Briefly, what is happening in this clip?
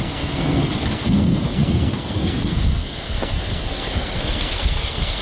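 Heavy rain falling steadily in a thunderstorm.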